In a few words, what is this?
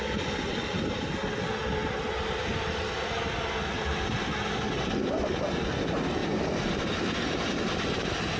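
tractor engine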